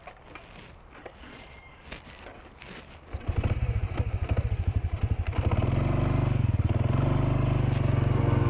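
Small motor scooter engine with some light clicks and crackles, then about three and a half seconds in the throttle opens and the engine becomes loud, its pitch rising again around six seconds in as the scooter gathers speed on a dirt track.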